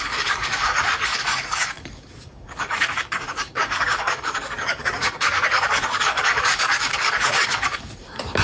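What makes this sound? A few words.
glue bottle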